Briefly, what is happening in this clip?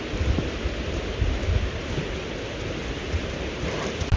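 Steady rush of a flowing creek.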